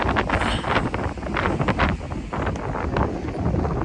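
Strong wind buffeting the microphone in uneven gusts, with a low rumble and short crackles.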